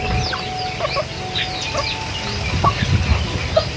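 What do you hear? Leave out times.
Backyard chickens clucking softly as they feed at a trough, with many short, high chirps throughout and a few sharp knocks from pecking.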